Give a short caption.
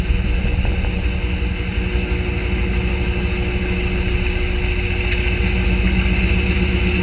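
Whirlpool WTW4900BW high-efficiency top-load washer spinning its basket, heard from inside the tub: a steady motor hum with a whine.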